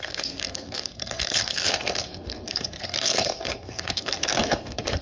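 Foil Yu-Gi-Oh booster pack wrapper being torn open and crinkled by hand, a run of crackling rips with the loudest about two, three and a half and four and a half seconds in.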